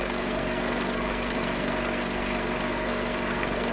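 A steady mechanical whirring hum with a fine fluttering texture, even in level throughout. It starts abruptly just after the beginning.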